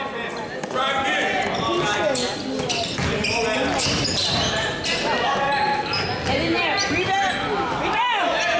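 A basketball being dribbled on a hardwood gym floor during play, with the voices of players and spectators in a large gym.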